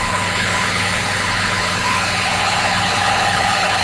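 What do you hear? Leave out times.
1800-watt electric heat gun blowing hot air.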